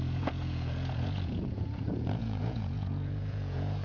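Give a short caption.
BMW GS adventure motorcycle engine running at low revs, the note rising and falling with the throttle as it is ridden slowly off-road, with a few knocks.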